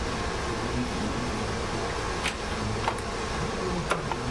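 Steady background hiss and hum with a handful of light, sharp clicks and taps from parts being handled at the engine's fuel rail and injectors.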